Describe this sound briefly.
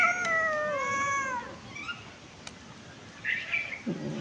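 Cat meowing.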